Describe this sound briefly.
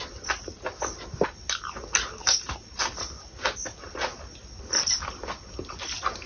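Close-up eating sounds of a person chewing and smacking her lips while eating rice and curry with her fingers, in irregular short wet clicks and smacks. A steady high-pitched whine runs underneath.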